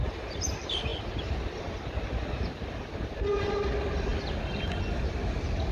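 A train horn sounds once about halfway through, starting abruptly and fading over about a second, over a low steady rumble. A few short bird chirps come early on.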